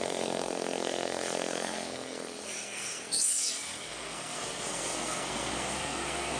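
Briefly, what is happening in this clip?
Hino container truck's diesel engine labouring uphill under load, a steady low drone that grows slowly louder as the truck nears and passes.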